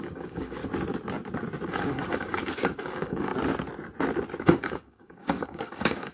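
Cardboard gift box being folded shut and pressed closed by hand: rustling and scraping of the card, with a sharp tap about four seconds in.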